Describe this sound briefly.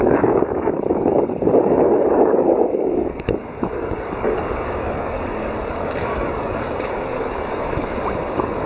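Wind buffeting the microphone, with harbour water sloshing against the quay wall.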